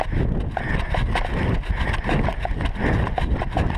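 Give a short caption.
A runner's footfalls on grass, heard through the GoPro he is wearing, as a steady run of thuds with a low rumble of wind buffeting the microphone.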